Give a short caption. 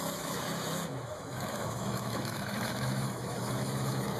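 Several demolition derby cars' engines running and revving together as the cars circle and push against each other on the dirt.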